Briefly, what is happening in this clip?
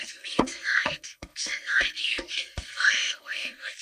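Close-up whispered reading into the microphone, breathy and unpitched, broken into syllables, with frequent sharp mouth clicks and breath pops on the mic.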